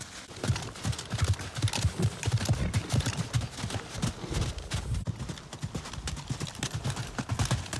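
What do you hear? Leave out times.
Hoofbeats of a North Swedish draught horse on sand arena footing.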